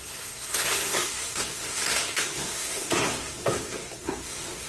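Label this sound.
plastic bag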